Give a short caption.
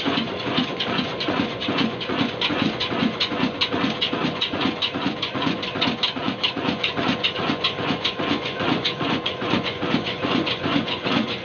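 22 HP Hassan company 'desi black engine', a slow-speed single-cylinder diesel rated at 275 RPM, running steadily with an even, rapid beat.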